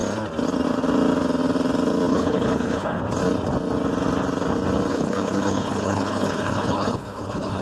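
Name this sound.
vehicle engine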